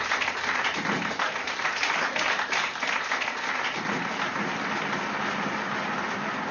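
Audience applauding: dense clapping that thins out and gradually fades away.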